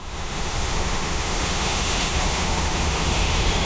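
Steady rain falling onto a puddle, an even hiss with a low rumble underneath, fading in at the very start.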